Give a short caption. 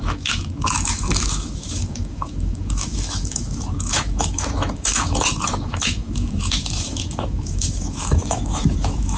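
A person chewing and biting fried chicken and fried rice eaten by hand, with irregular crunches and clicks throughout.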